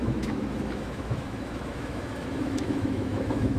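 Ford Mustang GT's 5.0 V8 running at low speed with a steady deep rumble.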